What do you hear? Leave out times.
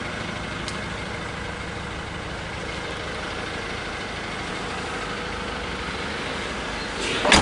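Jaguar X-Type saloon idling with a steady hum.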